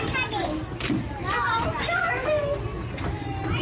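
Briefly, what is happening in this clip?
Children's high-pitched voices calling out and chattering.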